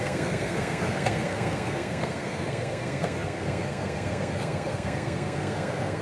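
Steady wind noise buffeting the microphone over the continuous wash of ocean surf.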